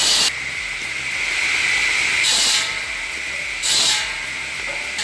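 Large tractor-driven circular saw blade spinning with a steady hissing whine over the tractor engine's low drone, biting into logs in three short, louder bursts: at the start, about two and a half seconds in, and about four seconds in.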